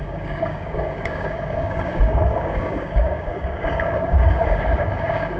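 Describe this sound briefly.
Water churning from a swimmer doing front crawl, heard muffled from underwater, with irregular low thumps.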